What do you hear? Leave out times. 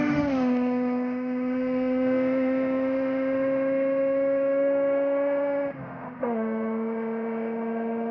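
Nissan 350Z's VQ35 V6 driving past at speed.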